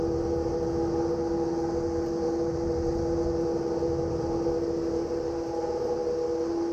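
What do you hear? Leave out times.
A machine running steadily at constant speed: an even, unchanging hum of several pitched tones over a low rumble.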